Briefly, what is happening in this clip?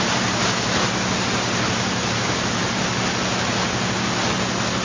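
CNC laser cutter cutting sheet metal: a steady loud hiss from the cutting head and machine, with a low hum underneath.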